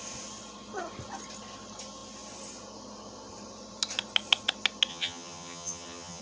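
Three-week-old puppy giving a short, high, falling whimper about half a second in. A quick run of about eight sharp clicks follows a little past the middle.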